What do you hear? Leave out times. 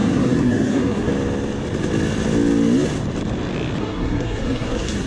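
KTM 300 XC two-stroke dirt bike engine being ridden, revving up and easing off again and again.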